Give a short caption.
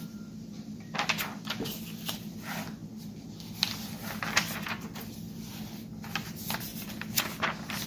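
Pages of a glossy magazine being turned and flipped by hand: papery swishes and rustles at irregular intervals.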